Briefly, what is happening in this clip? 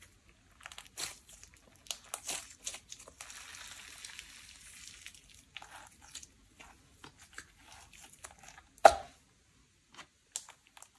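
Slime being worked by hand: scattered sticky clicks and pops.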